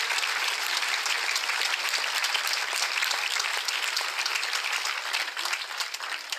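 Crowd applauding, dense and steady clapping that dies away near the end.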